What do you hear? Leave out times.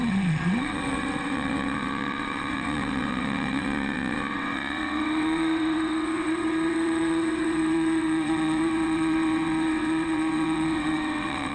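Motorcycle engine heard from a camera mounted on the bike, running steadily with its pitch rising and falling gently as the throttle changes through curves, over wind and road noise.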